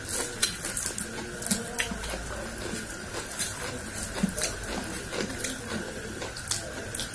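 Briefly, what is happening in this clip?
A person chewing rice and curry eaten by hand, with wet mouth smacks and many irregular sharp clicks, and fingers mixing rice on a steel plate.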